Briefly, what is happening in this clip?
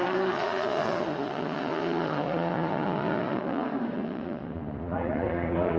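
Gasser drag cars' V8 engines at full throttle, their pitch climbing and dropping again and again through gear shifts as they run down the drag strip.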